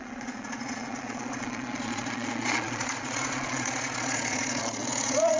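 Electric drain-cleaning machine running, its motor humming steadily while the cable turns in the clogged kitchen drain line, growing gradually louder. A brief rising-and-falling pitched sound comes near the end.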